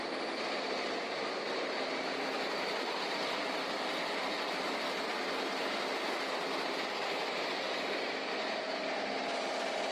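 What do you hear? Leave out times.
SPP QHH80 high-head pump set running steadily at 2000 rpm, an even mechanical drone. It grows a little louder.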